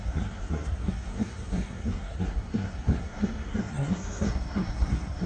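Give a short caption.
Steam locomotive working a train.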